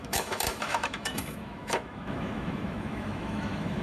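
A few sharp clicks and clacks from the bouncy ball vending machine's coin-and-crank mechanism. About two seconds in they give way to a steady rolling rumble as a rubber bouncy ball runs down the machine's clear plastic spiral chute.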